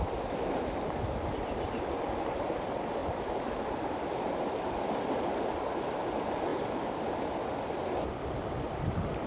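Wide, fast-flowing river rushing steadily, with wind buffeting the microphone in low gusts that grow stronger near the end.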